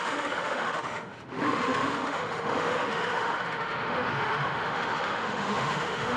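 B-17 ball turret being turned by hand, its gearing whirring steadily as the ball rotates, with a brief break about a second in.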